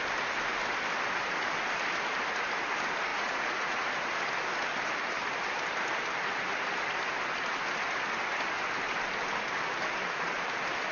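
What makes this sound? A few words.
applause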